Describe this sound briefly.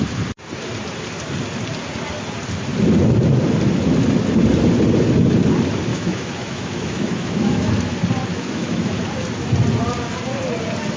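Heavy tropical rain pouring steadily, with thunder rolling several times.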